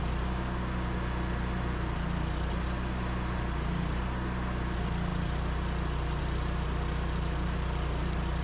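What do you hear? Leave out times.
An engine running steadily at constant speed, a deep even hum with no change in pitch.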